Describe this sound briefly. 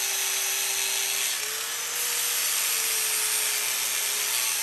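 Electric angle grinder with an abrasive disc dressing a TIG weld on a steel steering-column tube.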